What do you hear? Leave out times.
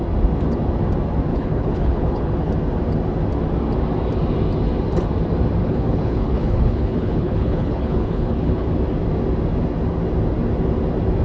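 Car driving at motorway speed, heard from inside the cabin: a steady drone of engine, tyres and wind.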